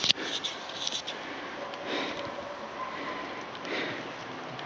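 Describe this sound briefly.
Irregular footsteps and rustling as someone pushes on foot through forest undergrowth, leaf litter crackling and branches brushing past.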